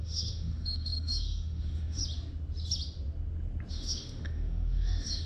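Small birds chirping, a short high chirp every second or so, over a low steady rumble.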